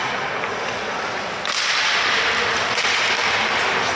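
Ice-hockey skates scraping hard across the ice: a sudden hissing scrape starts about one and a half seconds in, and another comes about three seconds in.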